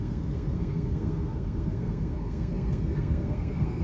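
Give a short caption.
Singapore MRT train heard from inside the carriage: a steady low rumble.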